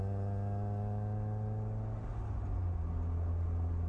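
The H23A1 four-cylinder engine of a 1996 Honda Prelude Si running under way, heard from inside the cabin with road noise: a steady engine note that drops a little in pitch about two seconds in.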